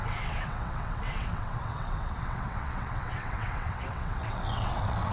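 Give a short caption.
Outdoor ambience of insects trilling steadily at a high pitch, with scattered bird calls.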